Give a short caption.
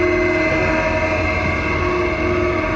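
Brown and Sharpe 618 surface grinder running.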